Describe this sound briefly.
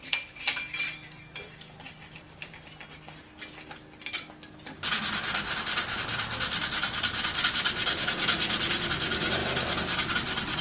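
Sandpaper rubbed by hand over a small steel piece from a microwave oven transformer, in rapid back-and-forth strokes.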